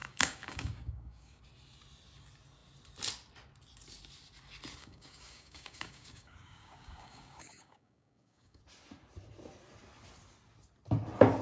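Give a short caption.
Plastic shrink wrap being torn and peeled off a cardboard laptop box, crinkling and crackling in uneven bursts with sharp snaps.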